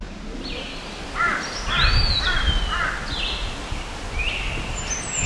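Several birds calling in forest, a mix of short repeated chirps, slurred notes and a rising-then-falling whistle, over a low rumble.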